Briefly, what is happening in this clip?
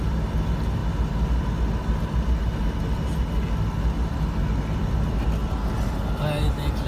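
Car cabin noise while driving: a steady, deep rumble of engine and tyres on the road, heard from inside the car.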